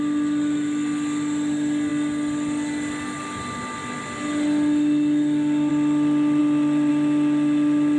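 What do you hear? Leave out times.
Seed-spice processing machinery running.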